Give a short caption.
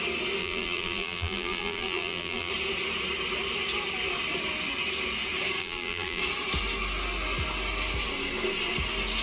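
Shower turned on at its lever valve and running.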